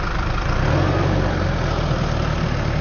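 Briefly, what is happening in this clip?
Case IH tractor engine running steadily.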